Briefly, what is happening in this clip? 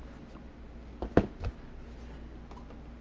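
Cardboard product packaging being handled and opened.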